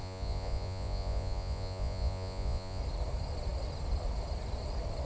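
Steady outdoor insect chorus, a continuous high shrilling in two bands, over a low, uneven rumble.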